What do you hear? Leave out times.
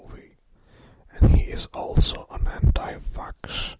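A person whispering speech in uneven phrases, with short pauses between them.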